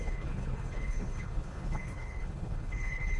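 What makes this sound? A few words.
car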